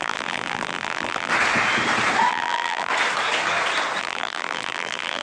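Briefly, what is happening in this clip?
Audience applauding, with some voices and short shouts over the clapping.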